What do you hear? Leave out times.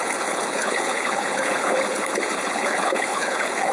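Underwater ambient noise picked up by a camera in its housing on a coral reef.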